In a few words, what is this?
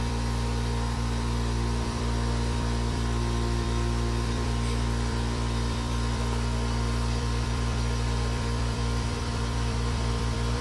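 motor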